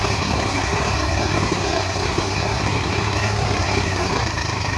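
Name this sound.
tractor engine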